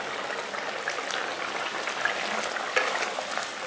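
Thick fish curry gravy bubbling and sizzling in a pan, with many small pops and a wooden spatula stirring through it.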